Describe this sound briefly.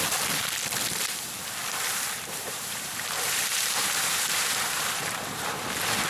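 Sawmill Geyser, a fountain-type geyser, erupting: a steady rushing splash of water thrown up from its pool, with a few brief louder bursts as spikes of water break.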